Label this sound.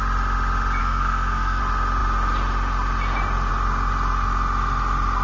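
drone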